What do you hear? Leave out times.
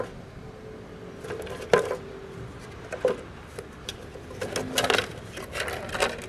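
Orange plastic ball-track cat toy clicking and knocking as a kitten bats at it, in scattered taps.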